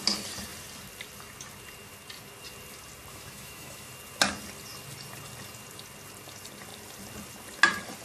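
Mutton stew simmering in a pot with a steady bubbling hiss while it is stirred with a ladle, the ladle knocking against the pot a few times, the loudest near the end.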